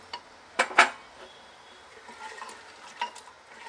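A slotted spoon stirring bottle gourd and tomato pieces in water inside a pressure cooker pot, knocking against the pot with a few sharp clinks; the loudest pair comes about a second in.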